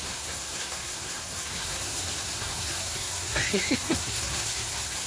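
Steady rain falling, an even hiss. About three and a half seconds in, a short burst of three quick rising notes.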